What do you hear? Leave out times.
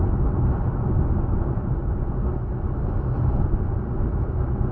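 Car driving steadily on an open country road, heard from inside the cabin: a continuous low rumble of tyres and engine with no sudden events.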